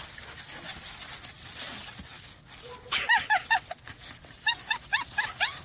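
German Shepherd giving excited high-pitched yips while playing tug over a stick: a quick run of four or five short calls about two and a half seconds in, then a second run of short rising calls about a second later.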